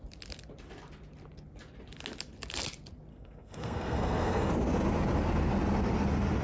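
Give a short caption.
Foil-lined plastic snack pouch crinkling and being torn open, with a few sharp crackles.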